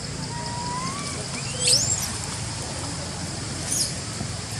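Birds calling over a steady background hum: a thin whistle rising in pitch early on, then a louder whistle that sweeps quickly up and falls away just before two seconds in, and a brief high chirp about four seconds in.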